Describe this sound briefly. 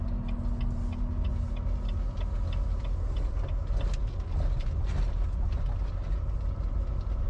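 Volvo VNL semi-truck's diesel engine running at low speed, a steady low rumble heard inside the cab.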